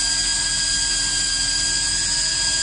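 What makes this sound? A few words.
lathe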